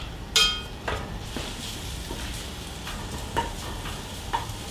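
Two sharp, ringing clinks of a knife against the enamelled cast-iron pot as the bacon is scraped in, then raw bacon strips sizzling faintly as the pot heats, with a wooden spoon knocking lightly now and then while stirring.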